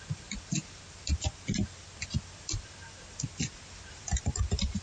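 Computer keyboard being typed on: irregular single key clicks, with a quick run of keystrokes near the end.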